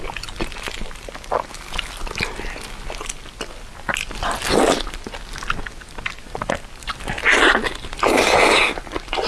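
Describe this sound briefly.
Close-miked biting and chewing of a glazed roast held in the hands.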